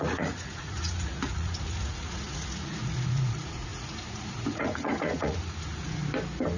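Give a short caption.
Brinjal slices shallow-frying in oil on a pan, with a steady sizzle. A metal spatula scrapes and taps against the pan in short clusters of strokes.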